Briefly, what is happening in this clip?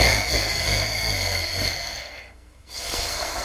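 A man snoring in his sleep.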